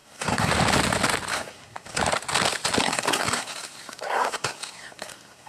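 Irregular rustling and crackling in dry scrub, with a short bird call about four seconds in.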